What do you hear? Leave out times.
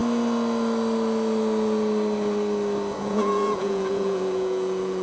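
Yamaha YZF-R6's 600 cc inline-four engine running through an Akrapovic megaphone slip-on exhaust while riding.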